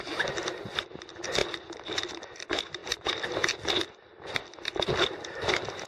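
Irregular crunching and rustling of a climber's footsteps and gear close to the microphone.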